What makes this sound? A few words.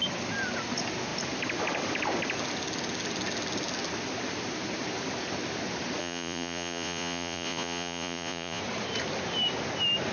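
river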